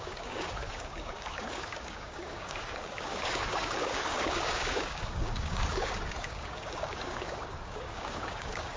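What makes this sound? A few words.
water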